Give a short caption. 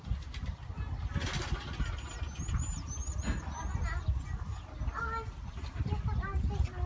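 Large knife chopping raw beef on a round wooden chopping board.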